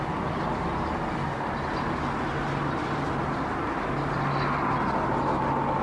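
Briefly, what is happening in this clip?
Distant vehicle noise.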